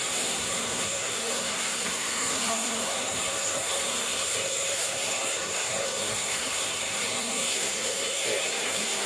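Bosch GWS 060 small corded angle grinder running with a cutting disc through steel rebar. The steady grinding whine wavers slightly in pitch as the disc bites into the metal.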